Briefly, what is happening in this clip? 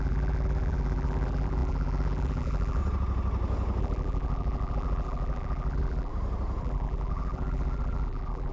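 Motorcycle engine running while riding slowly, its pitch rising and falling as the revs change.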